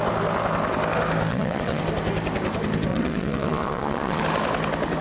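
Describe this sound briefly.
Bell UH-1H Iroquois 'Huey' helicopter in flight: its two-bladed main rotor beating in a fast steady rhythm over the run of its turboshaft engine, loud and even throughout.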